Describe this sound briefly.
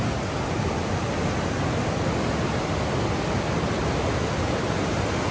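The Niagara River's class 6 whitewater rapids rushing: a steady, loud, even sound of churning water.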